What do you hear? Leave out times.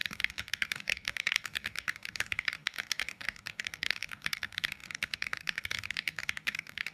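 Steady, fast typing on a Qwertykeys QK80 tenkeyless mechanical keyboard with stock Akko CS Wine White tactile switches, PBT cherry-profile keycaps and an FR4 plate, all the included foam fitted. A dense, unbroken run of keystrokes with a marbly, foamy sound.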